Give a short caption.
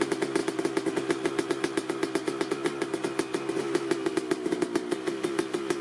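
Cold start of a KTM SX 250 single-cylinder two-stroke engine breathing through a Pro Circuit R-304 stainless shorty silencer.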